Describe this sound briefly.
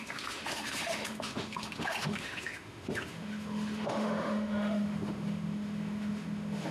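Water splashing, sloshing and dripping in a plastic basin as hands scrub and rinse a skin-on piece of wild boar meat.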